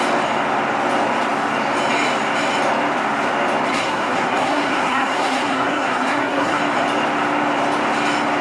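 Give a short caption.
16mm film projector running with a steady mechanical whir and faint clatter.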